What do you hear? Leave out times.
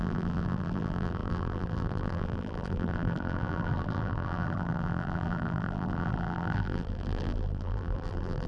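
Renault Mégane Coupé 2.0 16v F7R four-cylinder engine with a sport exhaust silencer, heard from inside the cabin as it is driven hard on track. The engine pitch climbs in long pulls and drops back at each gear change or lift, several times over.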